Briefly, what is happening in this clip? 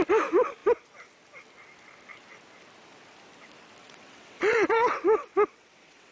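A man's ecstatic wordless cries.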